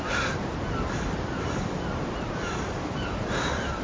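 Wild birds calling: three short, harsh calls, two close together at the start and one about three and a half seconds in, over a steady run of small, quick high chirps.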